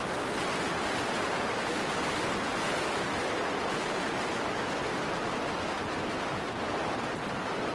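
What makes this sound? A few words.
wind noise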